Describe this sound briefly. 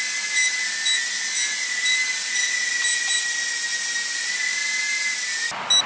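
Furibee H801 mini quadcopter's motors whining steadily, wavering a little in pitch as it hovers.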